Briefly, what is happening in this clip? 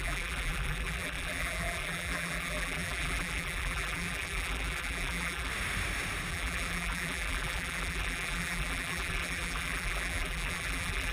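Steady wind rush over a camera mounted on a moving Honda RC51 motorcycle at road speed, with the bike's V-twin engine droning low underneath. The sound builds slightly as it goes.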